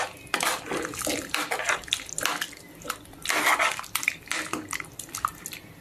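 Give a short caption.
Metal ladle stirring a pot of pork braising in thick sauce: liquid sloshing and swishing, with the ladle clinking and scraping against the pot.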